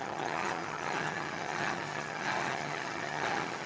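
Detroit Diesel 12.7-litre (Series 60) inline-six diesel running warm with its hood open, a steady engine noise that swells about every two-thirds of a second.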